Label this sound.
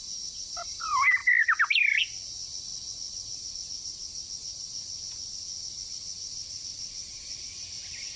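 junglefowl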